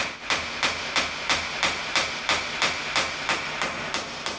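Steady hammer blows, about three a second, driving the input shaft out of a Chrysler 42RLE transmission's drum, each strike ringing on the metal.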